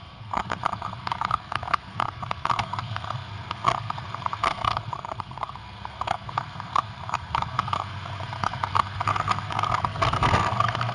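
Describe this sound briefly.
Jeep Grand Cherokee driving through deep snow, heard from a camera mounted low on the front bumper: the engine runs steadily under frequent crunches and knocks of snow and ruts against the front end.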